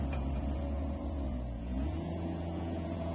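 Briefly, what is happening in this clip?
Toro Reelmaster 450-D reel mower's diesel engine running steadily.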